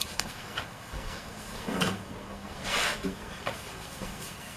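Handling noise of an acoustic guitar being picked up and settled into playing position: soft knocks and clicks, with short rustles about two seconds in and again about a second later.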